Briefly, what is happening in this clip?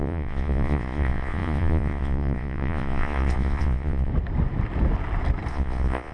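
Mountain bike rolling fast down a rocky dirt trail: a steady rumble and rattle from tyres and frame over stones, with a few sharp knocks. Heavy wind buffets the microphone throughout.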